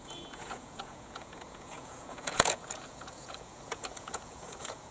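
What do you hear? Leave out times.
Hard plastic parts of a toy excavator being handled and fitted by hand: scattered small plastic clicks and knocks.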